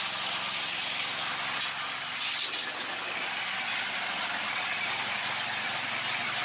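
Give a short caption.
Small single-cylinder petrol engine on a walk-behind rice reaper running steadily.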